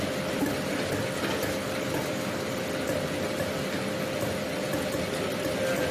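Six-grade fresh fish weighing and sorting machine running: a steady conveyor motor hum with a constant tone, and sharp mechanical clicks repeating about twice a second.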